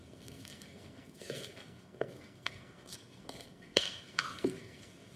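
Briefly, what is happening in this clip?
Kitchen utensils clinking and scraping against cookware as food is stirred, in scattered light clinks and taps.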